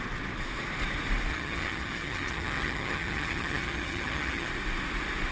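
Steady rush of wind and water as a water skier is towed at speed across a river, the ski hissing over the surface, heard from a helmet-mounted camera with wind on its microphone.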